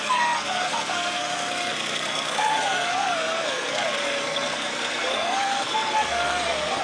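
Small electric motor of a DIY toy tractor whining as it pushes sand with its bulldozer blade, its pitch wavering up and down as the load changes. A low hum comes in and out in steady blocks near the end.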